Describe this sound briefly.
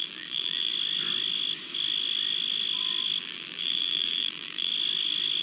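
Night chorus of calling insects and frogs.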